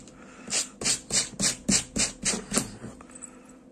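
A wooden-handled brush raking quickly through acrylic yarn strands, about three rasping strokes a second, stopping about three seconds in. This is the yarn being brushed out into fluffy fur on a crocheted dog's ear.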